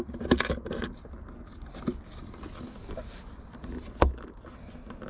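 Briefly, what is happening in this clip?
Clicks and knocks of fishing gear being handled and set in place on a rod-holder frame.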